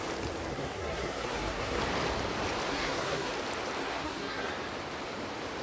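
Sea waves washing on the shore, a steady, even rush of surf.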